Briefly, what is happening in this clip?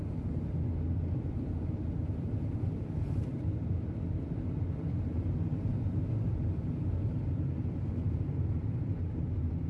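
Fiat car driving along a road, heard from inside the cabin: a steady low rumble of engine and tyres.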